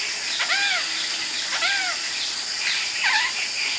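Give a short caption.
Birds calling.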